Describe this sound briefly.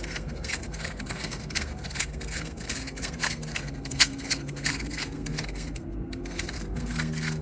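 A loose, well-lubricated 3x3 Rubik's cube being turned quickly by hand.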